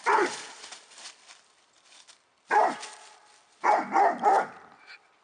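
Doberman Pinscher barking six times at a snake she has found in the leaf litter: a single bark, a pause, another, then three in quick succession and one more near the end.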